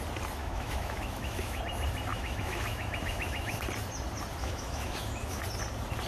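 Outdoor ambience with a steady low rumble and scattered soft clicks. Starting about one and a half seconds in, a trill of rapid chirps, about nine a second, runs for roughly two seconds.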